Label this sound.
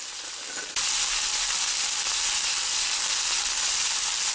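frying sizzle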